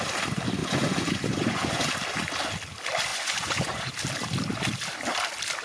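Shallow water sloshing and splashing around legs wading through a flooded marsh, in irregular surges.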